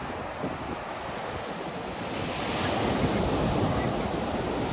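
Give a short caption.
Surf breaking and washing up a sandy beach, with wind on the microphone.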